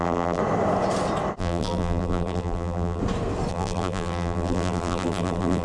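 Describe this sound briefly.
Vienna tram running along street track, heard from inside the car: a steady rumble of wheels and running gear, with now and then a short clatter of the wheels over rail joints or points.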